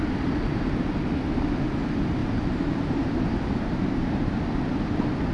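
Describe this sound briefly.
Steady low rushing roar of a river and waterfall, unbroken throughout.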